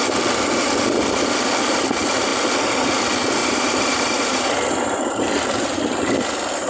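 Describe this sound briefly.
Motorcycle engine running while riding along a dirt road, with wind rushing over the microphone.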